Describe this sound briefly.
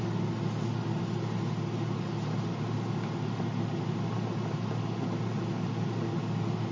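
A steady low mechanical hum that does not change, with a few faint clicks and taps scattered through it.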